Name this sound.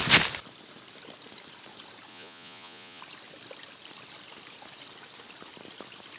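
spring water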